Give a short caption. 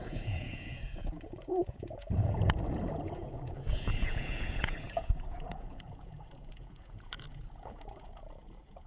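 A diver breathing underwater from a Spare Air mini scuba cylinder, heard through a camera's waterproof housing: three short hisses from its regulator on inhaling, and gurgling rushes of exhaled bubbles.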